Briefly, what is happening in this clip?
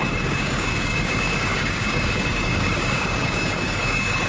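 Steady aircraft engine noise with a constant high-pitched whine, heard from on board.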